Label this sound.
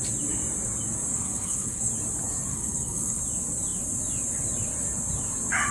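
rooster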